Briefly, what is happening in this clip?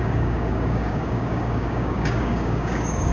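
Odakyu 8000 series commuter train running through a tunnel, heard from inside the driver's cab: a steady rumble of wheels and running gear with a constant low hum.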